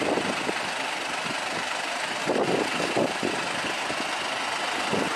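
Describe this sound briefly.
Mercedes-Benz Sprinter 516 CDI minibus's four-cylinder diesel engine idling at the stop.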